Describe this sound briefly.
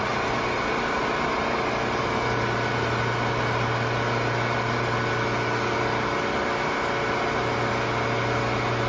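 A subway train standing at a station platform, idling with a steady electrical and ventilation hum.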